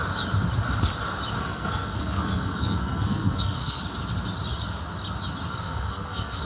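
Low rolling thunder rumbling and slowly dying away, with birds chirping over it.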